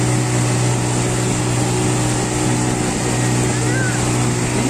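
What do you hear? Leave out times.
Passenger motorboat's engine running steadily at cruising speed, a constant low drone that holds one pitch throughout.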